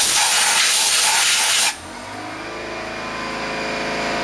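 Compressed air blasting coolant off a freshly milled aluminium part with a loud, steady hiss that cuts off suddenly about two seconds in. A steady machine hum follows and slowly rises.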